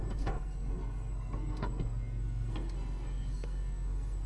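A handful of sharp clicks and knocks inside a 2000 Honda Odyssey minivan's cabin, over a steady low hum, with a brief low motor-like hum in the middle.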